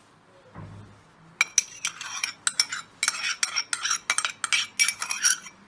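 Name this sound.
spoon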